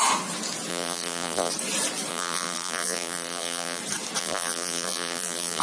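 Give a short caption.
A handful of sharp plastic clicks and knocks from handling a round self-inking stamp and its ink pad cartridge as the old pad is pushed out.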